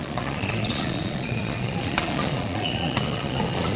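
Badminton rally: sharp racket strikes on the shuttlecock, several over a few seconds, with short high squeaks of shoes on the court floor.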